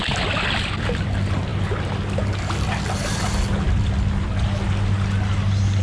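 Water lapping and trickling around a kayak, with a short splash about a third of half a second in and a steady low hum underneath.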